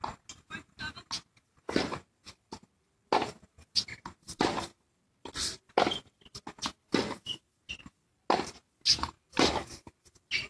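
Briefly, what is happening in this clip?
Tennis rally on a hard court: sharp pops of a tennis ball struck by rackets.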